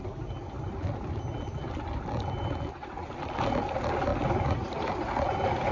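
Wheeled cart rolling along a corridor floor: a faint, steady low rumble that grows a little louder about halfway through.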